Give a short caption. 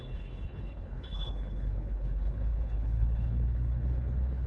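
Road traffic heard from inside a car in a jam.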